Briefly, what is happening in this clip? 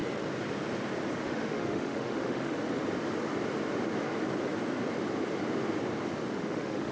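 Steady rumble of a jet aircraft in flight, an even unbroken noise with no change in pitch.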